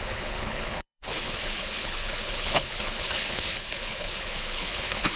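Pakoras frying in hot oil in a wok: a steady sizzling hiss with a few small pops. The sound cuts out for a moment about half a second in.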